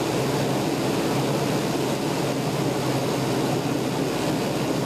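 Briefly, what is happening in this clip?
Propeller aircraft's engine and propeller running steadily, a constant loud drone that holds the same pitch throughout.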